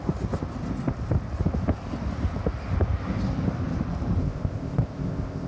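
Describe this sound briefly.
Cabin noise of a moving vehicle: a steady low rumble with frequent irregular knocks and clicks.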